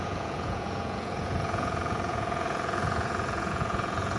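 Steady mechanical hum with a constant whine, growing a little louder in the second half.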